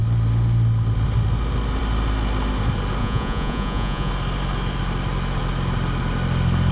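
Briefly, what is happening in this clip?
Can-Am Spyder three-wheeled motorcycle's engine running at low riding speed, heard from the rider's seat.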